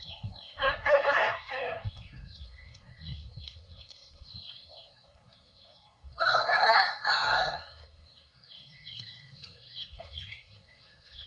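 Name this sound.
rooster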